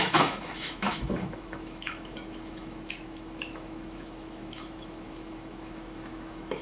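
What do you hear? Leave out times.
Eating sounds.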